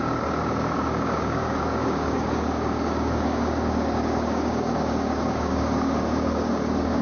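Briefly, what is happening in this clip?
Swaraj 735 FE tractor's three-cylinder diesel engine running steadily under load, powering a paddy thresher, with the thresher's drum and blower adding an even rushing noise as paddy straw is fed through.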